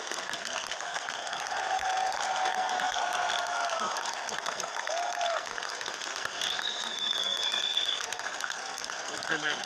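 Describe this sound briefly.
Concert audience applauding and cheering: dense, continuous clapping with voices calling out over it, rising and falling.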